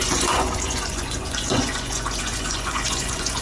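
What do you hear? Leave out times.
Pots, pans and metal utensils knocking and clinking at irregular intervals during kitchen work, over a steady faint background noise.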